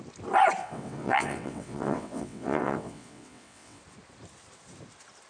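A Belgian Tervuren shepherd puppy barking: two short, sharp barks about a half and one and a half seconds in, then two longer, softer ones.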